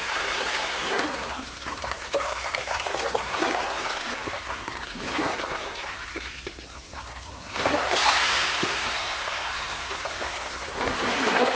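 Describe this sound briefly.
Sea waves washing onto a shore.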